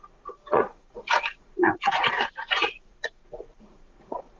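Kitchen handling noises while jam goes into a plastic piping bag: a sharp knock about a second in, then a run of short rustling and scraping sounds.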